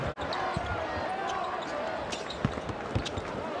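Arena crowd noise with a basketball bouncing on the court floor in scattered thuds. The sound drops out sharply for an instant about a third of a second in, at an edit cut.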